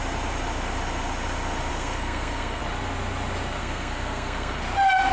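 Rough-terrain mobile crane's diesel engine running steadily while lifting a shipping container. Near the end, two short, loud horn-like toots stand out above it.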